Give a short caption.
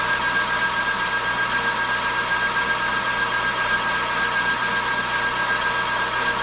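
Metal lathe running steadily while its tool takes a facing cut across a plate made from a scrap gear: an unchanging machine whine with several steady tones.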